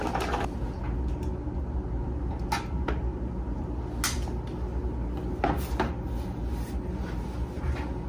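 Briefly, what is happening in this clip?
Kitchen handling noise.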